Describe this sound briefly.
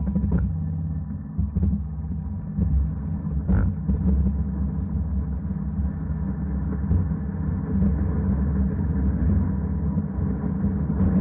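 1998 Bombardier BR-160 snowcat running under way, heard close to its tracks as a low, uneven rumbling clatter with a few sharp knocks.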